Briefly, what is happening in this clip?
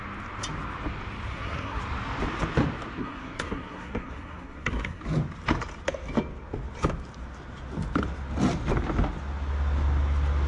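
Scattered clicks, knocks and light rattles of plastic parts being handled and fitted, as an evaporator is set into a car's heater and air-conditioning housing, over a steady hiss.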